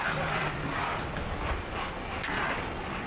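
A few sharp knocks and clatter of kitchen items being handled and set down during cooking, over low background rustle.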